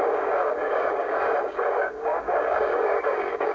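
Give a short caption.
Cobra 148 GTL CB radio on receive.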